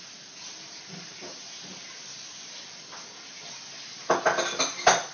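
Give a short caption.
Light clinking and rattling.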